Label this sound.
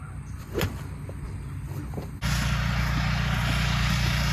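golf club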